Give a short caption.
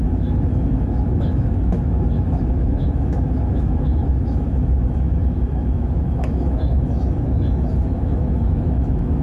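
Freight train running at speed, heard from the locomotive cab: a steady, heavy low rumble of wheels on rail.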